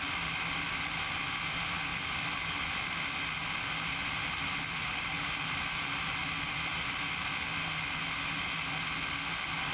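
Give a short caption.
Single-engine light aircraft's propeller engine running steadily in flight, heard from outside the airframe with air rushing past. Its pitch and loudness stay constant throughout.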